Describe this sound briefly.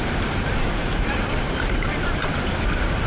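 Kayak being paddled: faint water swishing and dripping from the paddle blades, with a few soft ticks, over a steady hiss of wind and small waves.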